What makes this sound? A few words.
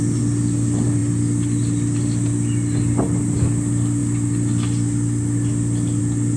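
hum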